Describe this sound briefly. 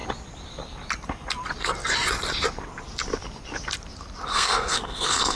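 A person biting and chewing cooked chicken close to the microphone: irregular crunching and wet smacking clicks.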